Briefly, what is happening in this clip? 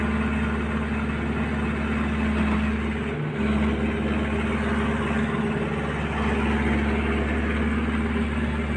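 Hitachi Zaxis 75US compact excavator's diesel engine running steadily as the boom is raised and the upper body swings. Its low hum dips briefly a few times.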